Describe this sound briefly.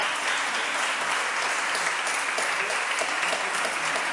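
Audience applauding.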